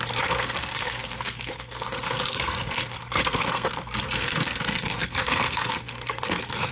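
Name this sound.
plastic bag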